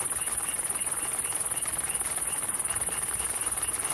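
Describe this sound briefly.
Crickets chirring: a loud steady high-pitched trill.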